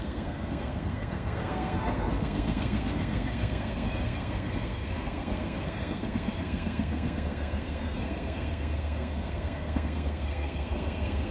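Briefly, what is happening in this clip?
CSX double-stack container freight train passing: the diesel locomotives go by.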